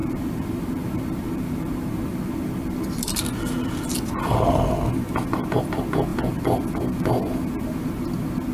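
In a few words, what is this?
soldering work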